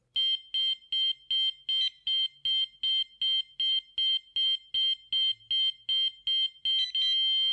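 GE Choice Alert wireless alarm siren beeping rapidly and evenly, about two and a half high-pitched beeps a second, while it is in learn mode. About seven seconds in, the beeps give way to one long continuous tone, the sign that the siren has received the control center's test signal and is linked.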